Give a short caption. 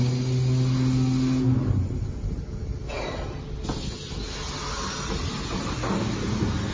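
PZB-500-F5 grain weighing and vacuum packing machine running.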